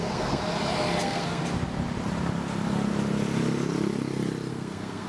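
Diesel-electric locomotive of an approaching passenger train, its engine running with a steady drone that shifts in pitch about three and a half seconds in.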